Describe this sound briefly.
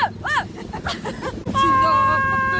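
A woman crying out in short rhythmic 'oh's.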